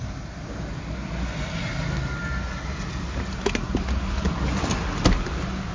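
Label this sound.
vehicle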